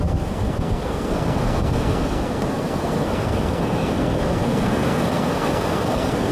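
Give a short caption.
Ocean surf breaking and washing up the beach, a steady rush throughout.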